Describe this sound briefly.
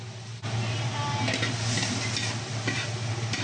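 Squid and leafy vegetables sizzling in a hot wok as a metal ladle stirs and scrapes through them.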